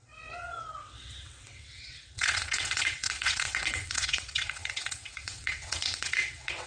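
Mustard seeds spluttering in hot oil: a dense run of sharp crackling pops that starts about two and a half seconds in and thins out near the end.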